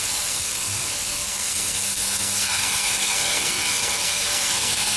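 Steady sizzle of chicken pieces frying on a hot electric plancha griddle, with a frying pan alongside; the sizzle grows louder about two and a half seconds in.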